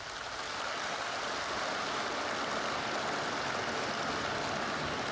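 Large audience applauding, swelling over the first second and then holding steady.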